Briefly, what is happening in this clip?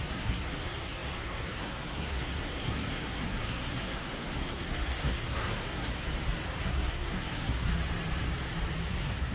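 Hurricane Helene's eyewall wind and driving rain buffeting a truck, heard from inside the cab: a loud, steady rushing noise with a heavy low rumble, strong enough that the truck feels close to being blown over.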